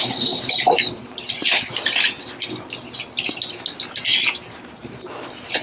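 Plant leaves rustling as a hand handles them, in irregular crisp bursts with small clicks.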